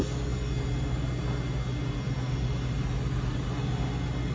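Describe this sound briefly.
Steady hum and hiss of workshop machinery running.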